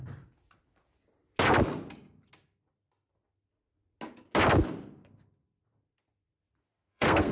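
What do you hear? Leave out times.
Pistol fired slowly at an indoor range.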